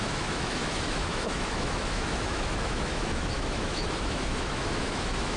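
Steady rushing of a fast, rocky river running in white water.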